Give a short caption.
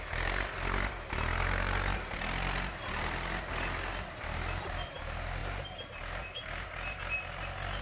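Mahindra 415 DI tractor's diesel engine running as the tractor drives over spread paddy straw, threshing the rice by treading it under the wheels.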